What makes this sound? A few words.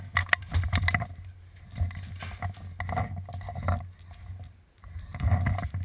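paintball gun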